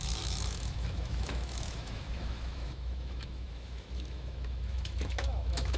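Sportfishing boat's engine running, a steady low rumble with wind and water hiss over it. A few sharp clicks near the end.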